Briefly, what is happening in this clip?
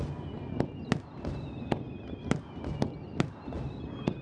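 Starmine fireworks barrage.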